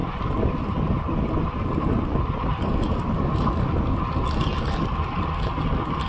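Wind rushing over the microphone of a camera riding on a road bicycle, mixed with the tyres rolling on asphalt: a steady low rumble and hiss.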